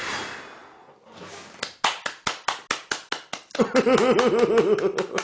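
A long puff of breath blowing out cake candles, fading over about a second. Then quick, steady hand clapping, with a man's wavering laugh over the last couple of seconds.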